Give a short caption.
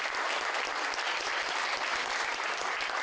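Audience applauding.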